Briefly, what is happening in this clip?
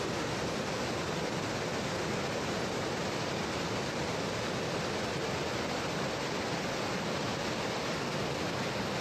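Steady, loud rush of a tall waterfall crashing down onto rocks and churning white water.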